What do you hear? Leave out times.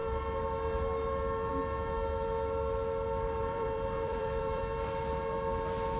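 A train horn held as one long, steady two-note chord over the low rumble of loaded open freight wagons rolling past.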